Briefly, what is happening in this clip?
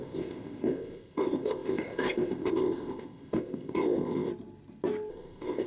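A metal spatula stirring spiced onion-tomato masala as it fries in a metal cooking pot.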